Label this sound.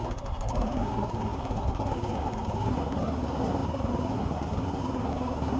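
lawn mower engine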